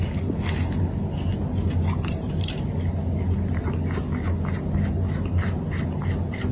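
Close-up chewing: crisp, irregular crunches over a low steady hum.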